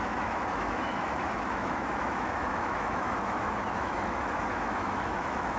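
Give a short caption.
Steady roar of distant road traffic, with a few faint high chirps of small birds now and then.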